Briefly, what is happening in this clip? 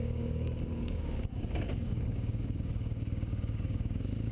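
BMW R1200GS motorcycle's boxer-twin engine running under way.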